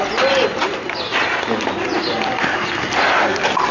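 Birds calling, with a short cooing call about half a second in, scattered light clicks, and one brief sharp chirp near the end.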